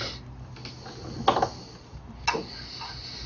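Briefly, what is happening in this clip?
Light metal clicks and ticks from a hex key on a bolt and a steel bracket being handled against the mower's wheel mount.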